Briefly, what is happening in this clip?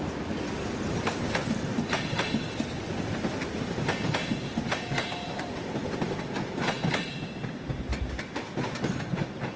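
Electric commuter train passing close by.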